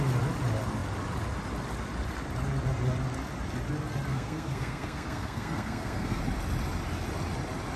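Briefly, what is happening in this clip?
Canal tour boat's motor running steadily as the boat passes and draws away, with faint voices over it.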